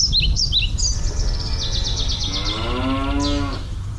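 A cow moos once, a little over a second long, rising slightly and then falling, about two and a half seconds in. Before it, birds chirp rapidly, and low wind rumble on the microphone runs underneath.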